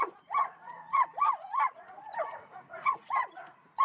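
A German Shepherd barks rapidly and high-pitched, about three barks a second, with a brief whine between barks about two seconds in. It is barking in drive while a helper agitates it during bitework training.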